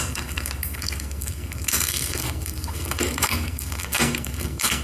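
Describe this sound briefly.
Clear slime full of foam beads being squished and pressed by hand, giving irregular sharp pops and crackles in small clusters, over a faint low hum.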